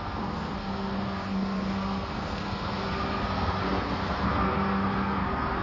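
A steady low drone over city traffic noise, with a higher tone joining about halfway: one of the unexplained droning 'strange sounds' reported over cities around 2011.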